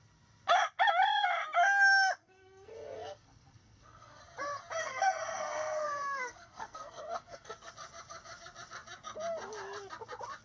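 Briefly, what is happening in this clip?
Backyard chickens clucking and scratching.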